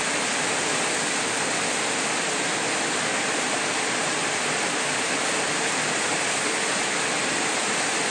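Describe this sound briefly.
Small waterfall pouring into a plunge pool: a steady, unbroken rush of falling water.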